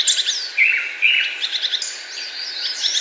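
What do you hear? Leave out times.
Several songbirds singing and calling over one another: clear whistles, down-slurred notes and quick trills, overlapping with no let-up.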